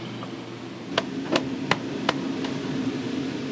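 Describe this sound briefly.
Food-stall kitchen sounds: a steady hum of kitchen equipment under scattered sharp clacks and knocks of metal utensils.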